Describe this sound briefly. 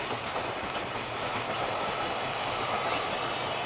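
Container flat wagons of a freight train rolling past on steel rails.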